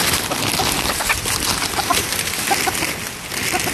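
A flock of chickens clucking softly as they peck at thrown marshmallows, with short clucks scattered throughout and many brief ticks and rustles.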